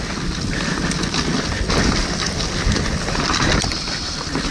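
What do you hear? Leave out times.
Hardtail mountain bike ridden along a dirt trail: tyre rumble and wind on the microphone, with sharp clattering knocks over bumps.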